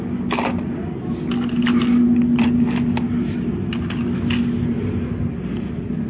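Scattered light clicks and knocks of hard plastic toys being picked up and set down on a plastic toy truck, over a faint steady hum.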